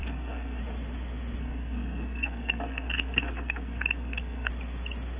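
Steady hiss and low hum of a webcam microphone, with a quick run of short sharp clicks and ticks about halfway through.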